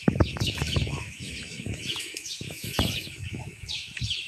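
Muddy pond water splashing and sloshing as a man wades in waist-deep with a hand scoop net: an irregular run of low, heavy splashes and thuds, loudest in the first second. High chirping runs steadily underneath.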